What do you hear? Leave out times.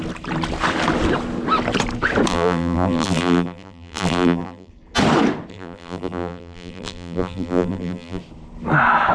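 Kayak paddling with small knocks and water sounds over a steady low hum.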